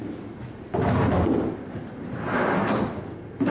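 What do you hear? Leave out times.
Wooden drawers and cupboard doors being pulled open and pushed shut.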